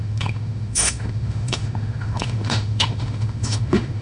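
Hard plastic surprise eggs and small candies being handled: a string of sharp clicks and knocks, with one louder rattling burst about a second in.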